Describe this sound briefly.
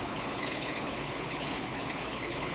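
Scania N230UD double-decker bus heard from inside the passenger saloon: its diesel engine drones steadily under road noise, with a constant light rattling from the interior fittings.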